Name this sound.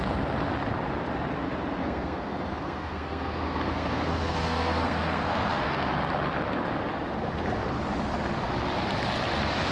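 rushing noise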